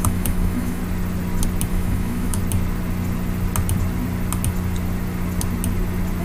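Computer mouse button clicked about six times, a second or so apart, each a quick double tick of press and release. A steady low electrical hum runs underneath.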